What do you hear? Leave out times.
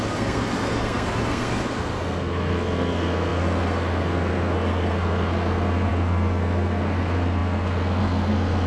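Airbus A340-300's four CFM56-5C turbofan engines running steadily at taxi power as the airliner taxis past: a steady low hum under a broad jet rush.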